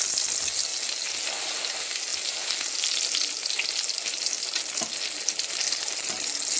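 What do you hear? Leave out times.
Burger patties of minced meat frying in oil in a non-stick pan, a steady sizzle with fine crackling, and a few light knocks and scrapes as a spatula moves them.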